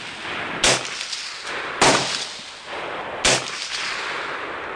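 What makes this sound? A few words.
rifle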